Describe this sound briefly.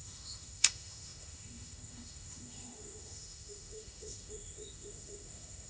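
Pondside ambience: a steady high insect drone, scattered bird chirps and a low wind rumble.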